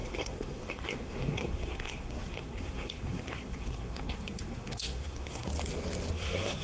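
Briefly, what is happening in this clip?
Close-miked eating of a homemade shawarma.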